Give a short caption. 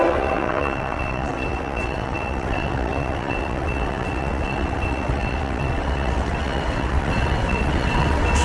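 BNSF freight train passing close by.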